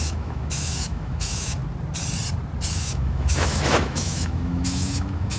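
Aerosol spray can of primer hissing in short bursts, about two a second, as the coat goes onto a metal drift trike frame. The sound cuts off abruptly near the end.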